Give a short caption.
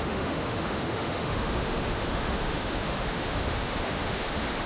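Zhuque-2 rocket lifting off on its four methane-fuelled TQ-12 first-stage engines.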